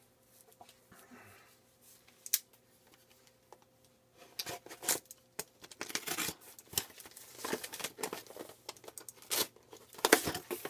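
A small cardboard box being handled, with irregular crinkling and scraping rustles and a few sharp knocks. It starts with one click and becomes a busy run of rustling from about halfway on.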